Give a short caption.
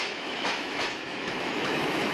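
Passenger coaches rolling past, their wheels clicking over rail joints in quick irregular pairs over a steady rumble.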